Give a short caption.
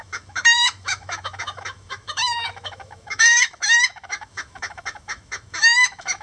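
Lavender Old English Game bantam chickens clucking.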